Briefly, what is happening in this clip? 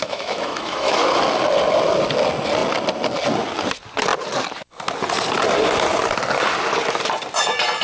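Skateboard wheels rolling over asphalt and concrete, in several separate runs that cut off abruptly.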